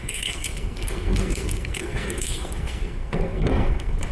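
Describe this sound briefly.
A bunch of keys jangling and clinking in the hand as one is fitted into a door lock.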